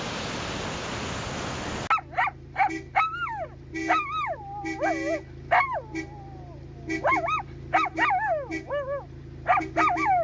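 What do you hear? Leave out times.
A dog howling and yelping along with short, repeated honks of a UAZ Bukhanka's horn, over a steady low hum.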